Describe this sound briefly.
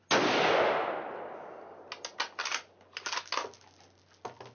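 Three rifle shots from a Savage Axis bolt-action rifle in 6.5 Creedmoor.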